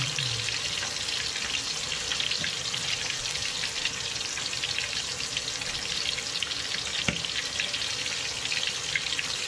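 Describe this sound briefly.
Tilapia pieces frying in hot oil in an aluminium wok.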